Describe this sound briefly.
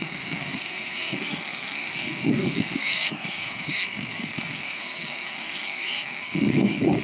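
Outdoor ambience of a steady shrill insect chorus.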